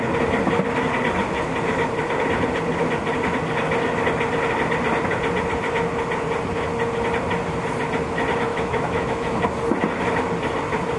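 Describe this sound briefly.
Running noise heard inside a passenger car of an MTR East Rail line electric train travelling between stations: a steady whine over the rumble of wheels on rail, with a few single clicks from the track.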